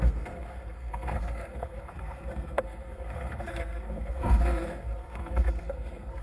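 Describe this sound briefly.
Water rushing past the twin hulls of a Nacra F18 racing catamaran sailing fast, with wind rumbling on the microphone.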